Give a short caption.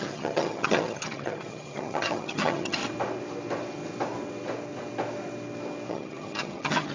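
Hand work on a boot at a bench-mounted eyelet-setting press: repeated metallic clicks and clunks, with a steady hum in the background for long stretches.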